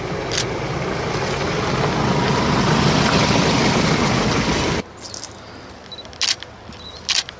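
Pickup truck driving by on a gravel dirt road, its engine and tyres growing louder as it comes close. The sound cuts off abruptly a little past halfway. After that it is quieter, with a few sharp clicks.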